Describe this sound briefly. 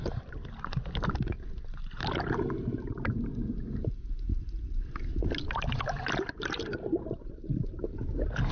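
Underwater sound at a diver's camera: water gurgling and rushing past the housing as the freediver swims, with bubbles and scattered sharp knocks and clicks.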